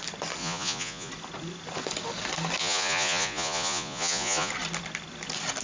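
Clear plastic packaging crinkling and rustling as it is handled, in uneven spurts, loudest a little past the middle.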